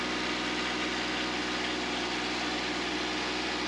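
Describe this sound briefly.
Kubota B2601 compact tractor's three-cylinder diesel engine running steadily near idle.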